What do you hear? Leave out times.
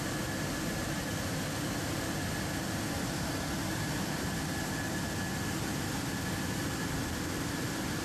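Touchless automatic car wash machine (RoboWash LK101KP) running: a loud, steady rushing noise with a thin, constant whine.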